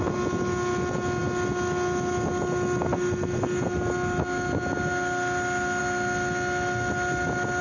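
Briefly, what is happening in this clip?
A vessel's engine machinery running steadily, a loud drone with a steady whine held on one pitch, while strong wind buffets the microphone.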